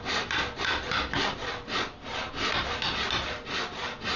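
A hand tool working wood in quick back-and-forth strokes, about four a second, with a dry scraping sound.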